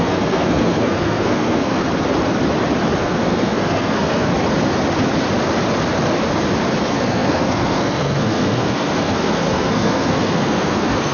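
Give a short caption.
Steady, loud rush of river water cascading over rock ledges and pouring through a narrow whitewater chute.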